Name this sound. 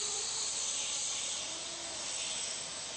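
hiss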